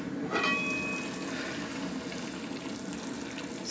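Curry goat simmering in a large aluminium stockpot, a steady bubbling hiss. A short metallic ring sounds about half a second in as the lid is gripped and moved.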